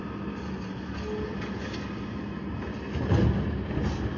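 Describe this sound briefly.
Heil Rapid Rail automated side-loader garbage truck running at the curb. Its diesel engine and hydraulics drone steadily with a held whine.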